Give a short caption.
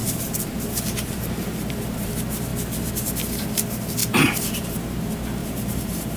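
Steady low machine hum of a kitchen.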